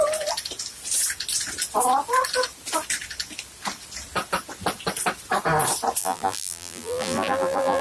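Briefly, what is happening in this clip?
Domestic hens and a rooster clucking while they feed, over many sharp clicks of pecking.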